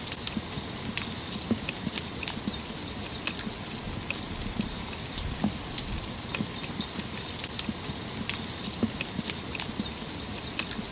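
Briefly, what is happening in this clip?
Steady rain: an even hiss of falling rain with frequent individual drops landing close by, heard as sharp irregular ticks.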